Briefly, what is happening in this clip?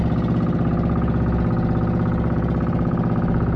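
Small fishing boat's engine running steadily at an even speed, with a low, rapid chugging.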